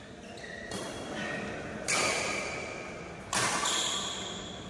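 Badminton shuttlecock struck back and forth by rackets: four sharp cracks about a second apart, each ringing on in the big indoor hall.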